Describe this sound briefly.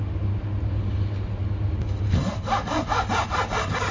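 Hacksaw cutting a thin wooden strip in three short bouts of quick back-and-forth strokes.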